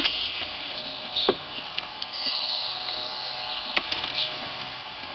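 Small songbirds chirping in short, high, downward-gliding notes, with a few sharp clicks and knocks of birds on the wooden feeder tray, over a steady hiss and faint hum.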